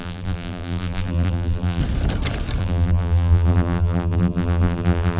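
Wind buffeting the microphone on a fast downhill run, growing steadily louder as speed builds, with scattered sharp clicks and knocks.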